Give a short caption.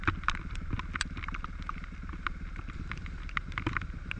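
Dirt bike engine running on a rocky, muddy trail.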